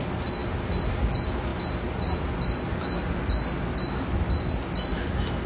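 Low steady room noise, with faint short high-pitched ticks repeating about twice a second.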